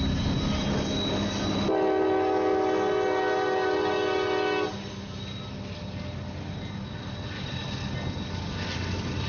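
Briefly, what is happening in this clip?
CSX freight train's diesel locomotives rumbling closer and growing louder.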